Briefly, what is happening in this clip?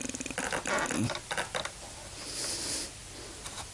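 Table knife spreading margarine over slices of soft white bread: soft scraping and rubbing strokes with scattered sharp clicks of the knife and plate, at uneven intervals.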